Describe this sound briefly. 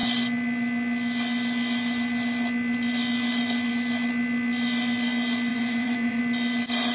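Wood lathe running with a steady motor hum while a hand-held tool works the spinning wood blank, giving a rough scraping noise that breaks off for short moments as the tool lifts away.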